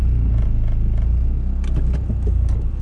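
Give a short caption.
Steady low rumble inside a moving car's cabin.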